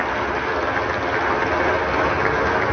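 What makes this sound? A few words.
applause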